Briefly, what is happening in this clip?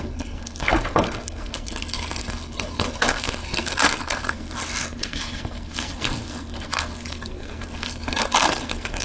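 Crisp fried puri shells of giant fuchka (panipuri) crunching and cracking as they are bitten and broken, with chewing in between. Scattered sharp crackles.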